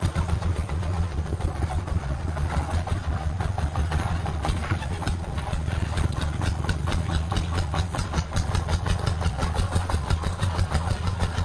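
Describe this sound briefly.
Single-cylinder diesel engine of a three-wheeled công nông truck running with a rapid, even beat as it hauls a load of sand.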